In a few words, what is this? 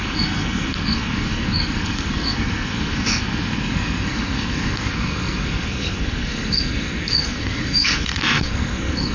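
animal chirp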